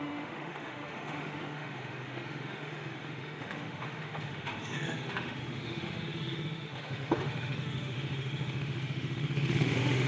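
Engines of a light truck and a pickup running at low speed as they drive off, a steady low drone that grows louder near the end.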